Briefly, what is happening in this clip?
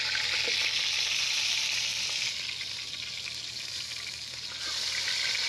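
Whole marinated chicken frying in hot oil in a steel pot, sizzling steadily.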